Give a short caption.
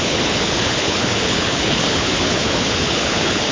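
Waterfall: the steady, even rush of water falling over rock.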